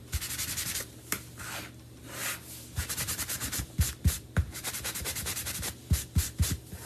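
A hand rubbing wax into small wooden cutouts: runs of quick back-and-forth scrubbing strokes with short pauses between them, and a few soft knocks.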